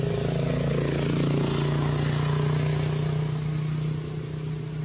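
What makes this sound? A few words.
vehicle engine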